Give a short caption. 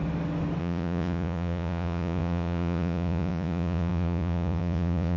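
John Deere 4620's six-cylinder diesel engine running steadily under way, heard from just in front of the tractor.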